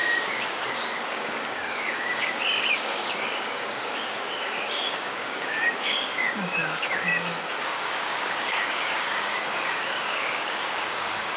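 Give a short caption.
Many small birds chirping and singing over a steady outdoor hiss.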